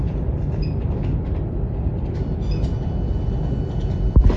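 Distant steady low rumble of an Airbus A319's jet engines as it climbs out after takeoff, with a few faint high chirps. A single sharp thump about four seconds in is the loudest sound.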